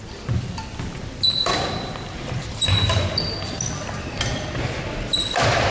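Badminton rally on an indoor court: sharp racket hits on the shuttlecock, the loudest about one and a half seconds in and near the end, with short high squeaks of shoes on the floor and dull footfalls between them.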